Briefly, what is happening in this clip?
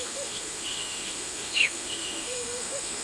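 Several wild birds calling in the bush.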